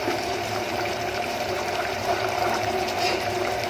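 Saffron sugar syrup boiling in a steel pot on a gas stove, a steady low bubbling. The syrup has boiled down to a fully sticky consistency.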